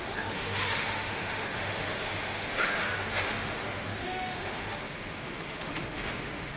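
Truck assembly-line factory noise: a steady machinery hum with a few sharp clanks, one about half a second in and two around two and a half seconds in.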